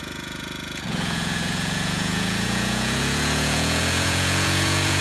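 Small portable inverter generator's engine running steadily, then, about a second in, an 1875-watt hair dryer load comes on with a rush of air and the engine speeds up, its pitch climbing over the next few seconds: the generator is straining near its limit, which the owner says is overloading it.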